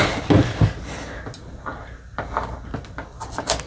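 Long cardboard kit box handled on a wooden tabletop: a few knocks and scrapes in the first second as it is moved, the loudest about half a second in. Then faint rustling and small clicks of fingers working at the box's end to get it open.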